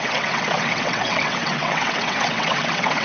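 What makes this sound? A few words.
stream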